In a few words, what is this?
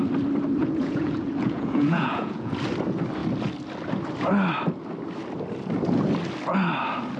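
kayak hull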